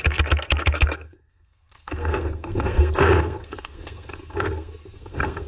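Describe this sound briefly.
Paintball markers firing rapid strings of shots.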